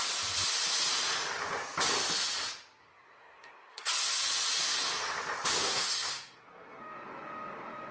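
Compressed air hissing from a pneumatic press used to dimple the edge of an aluminium inspection cover. Two long hisses of about two and a half seconds each come a second apart, each dipping briefly near its end.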